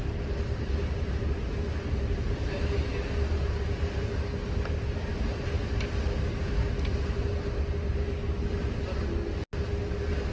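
Passenger ferry's engine droning steadily, with a constant hum over a low rumble and the wash of the water. The sound cuts out for a split second about nine seconds in.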